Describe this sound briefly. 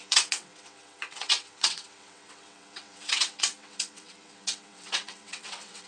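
Printed paper being folded and creased by hand into an envelope on a cutting mat: irregular taps, clicks and short paper rustles.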